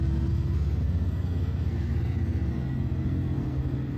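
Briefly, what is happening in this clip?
EMD F59PH diesel locomotive engine running under load as the passenger train pulls away.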